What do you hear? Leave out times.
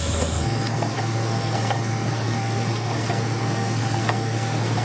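TIG welding arc on the runners of a turbocharger exhaust manifold, reinforcing the cracked factory welds from the outside: a steady hiss with a low hum and a faint steady tone.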